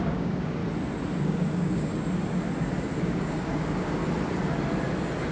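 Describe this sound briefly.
Steady low hum of an AZUR metro train standing at the platform with its doors open, its onboard equipment running.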